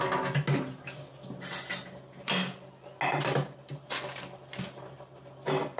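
Water pouring from an aluminium pressure cooker into a steel sink, stopping about half a second in, then four sharp metallic knocks as the cooker and its half-covering lid are handled against the sink.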